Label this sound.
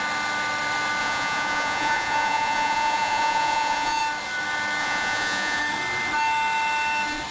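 milling machine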